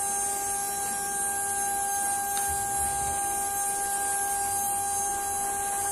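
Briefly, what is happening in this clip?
CNC spindle motor, bearings newly replaced, spinning at speed on a variable-frequency drive with a steady high-pitched whine. It runs very quietly.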